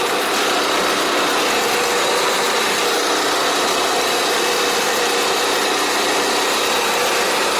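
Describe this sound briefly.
Small engine of a walk-behind crawler pesticide sprayer running steadily while driving its spray pump.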